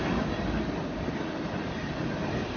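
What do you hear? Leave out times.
A long freight train of open-top coal hoppers passing at speed: a loud, steady rumble and clatter of steel wheels over the rail joints.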